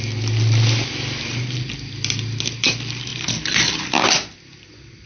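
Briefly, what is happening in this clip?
Clear plastic wrapping crinkling and rustling as a wrapped umbrella pole is handled, with a few sharp clicks and knocks.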